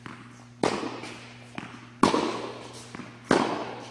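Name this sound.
tennis ball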